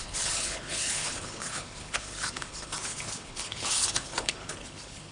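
Cardstock being handled: a hand smoothing a card panel flat on a paper work mat, then the card being picked up, with soft rubbing rustles and light taps, the loudest about three and a half seconds in.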